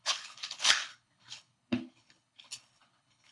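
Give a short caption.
Trading cards being handled.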